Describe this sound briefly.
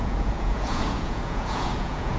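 Car driving on a wet street, heard from inside the cabin.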